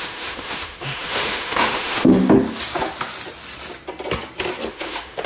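A styrofoam packing end-cap being pulled off a plastic-wrapped machine: foam scraping and creaking against the wrapped body while the plastic wrap rustles, with a louder, squeak-like rub about two seconds in.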